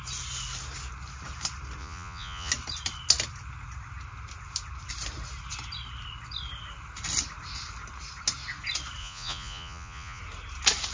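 Sharp knocks and clicks of a hand tool striking earth and bamboo while digging out bamboo shoots, two of them louder, about three seconds in and near the end. A bird repeats short downward-slurred calls, often in pairs, every second or two, over a steady hiss.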